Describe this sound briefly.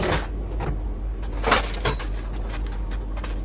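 Knife cutting and scraping a raw sweet potato, with scattered knocks and clinks on metal as peelings and utensils meet the pan and steel sink.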